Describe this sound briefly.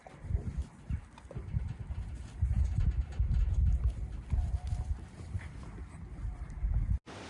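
Wind buffeting a phone microphone in uneven gusts, with faint scattered clicks and rustles.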